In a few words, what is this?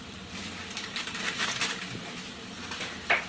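frying food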